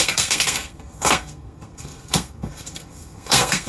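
A cardboard monitor shipping box being opened: a short ripping scrape as the packing tape is cut, then several sharp cardboard knocks and taps as the flaps and tabs are handled, with a cluster of them near the end.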